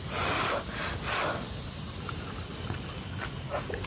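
A person eating food that is too hot, puffing air out twice through an open mouth about a second apart, then faint chewing clicks.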